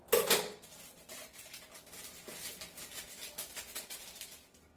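Kitchen handling noises as boxed macaroni-and-cheese powder packets are cut open with scissors and emptied over the pan: a sharp clatter about half a second in, then a run of light clicks and rustles.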